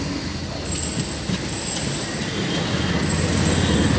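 Steady street traffic noise: a low rumble of passing vehicles with a faint thin high whine that comes and goes.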